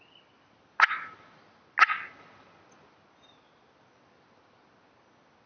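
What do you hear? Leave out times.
Wild turkey gobblers gobbling.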